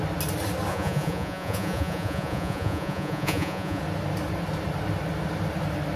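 A steady low hum and hiss, with a steel spatula clinking against a steel kadhai a few times as Maggi noodles are stirred.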